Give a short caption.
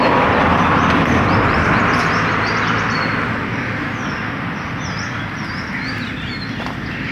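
Birds chirping and calling in short rising and falling notes.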